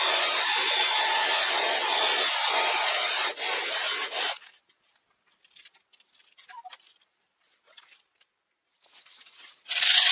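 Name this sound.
sander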